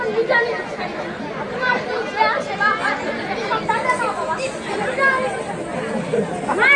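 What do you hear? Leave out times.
Speech: actors' stage dialogue, spoken into overhead hanging microphones, with no other clear sound.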